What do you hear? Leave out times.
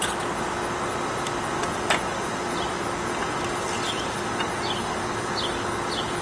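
Summer outdoor insect drone with a steady hum and scattered short, falling chirps.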